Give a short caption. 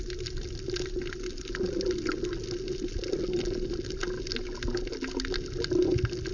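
Underwater sound picked up by a camera held beneath the surface: a steady watery hiss with a constant low hum and many faint crackling ticks.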